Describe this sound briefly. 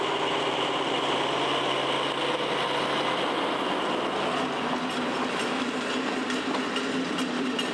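Diesel-hauled passenger train rolling past: the locomotive's engine runs steadily and the coaches' wheels click over the rail joints.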